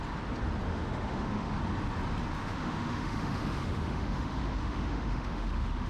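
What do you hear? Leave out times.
Steady road traffic noise: an even low rumble with a hiss of vehicles, without clear separate events.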